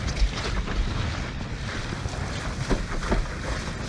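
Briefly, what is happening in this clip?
Wind rushing over the microphone with water hissing and slapping around a windsurf board.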